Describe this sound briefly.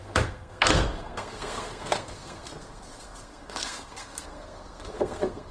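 Kitchen handling sounds at an oven.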